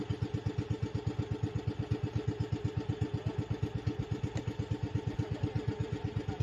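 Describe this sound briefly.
Motor outrigger boat's engine running steadily at speed.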